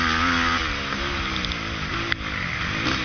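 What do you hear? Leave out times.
Off-road race engine heard on board, revving up and down over and over as the rider works the throttle along a woods trail, with steady wind and chassis hiss.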